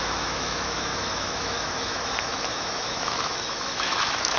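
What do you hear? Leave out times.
A road vehicle going by, its low rumble fading away.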